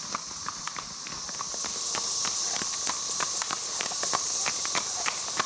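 Horses' hooves clip-clopping as several horses walk by, a few irregular hoofbeats a second, over the steady drone of a chorus of 13-year periodical cicadas. The hoofbeats and drone grow a little louder about two seconds in.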